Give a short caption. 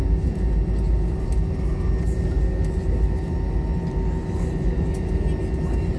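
Cabin noise of an Airbus A320 taxiing: a steady low rumble from the idling engines and the rolling airframe, with a few steady whining tones over it.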